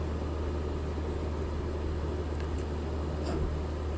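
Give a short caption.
Small electric motor spinning a canvas for spin-art painting, running steadily with a low hum.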